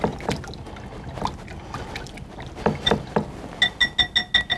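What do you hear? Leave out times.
Wire whisk beating a thin yogurt-and-stock marinade in a glass mixing bowl: wet swishing strokes with the wires clicking against the glass.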